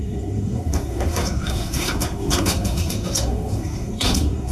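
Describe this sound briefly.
Small tool and plastic wire connectors clicking as the fan wiring inside a projector chassis is worked loose.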